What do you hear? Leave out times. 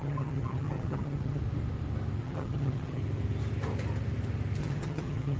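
Aseel chickens clucking softly now and then, short scattered calls, over a steady low hum.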